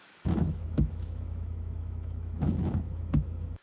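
A vehicle's engine running, heard from inside the cabin as a steady low hum, with a few short knocks over it. The hum stops abruptly just before the end.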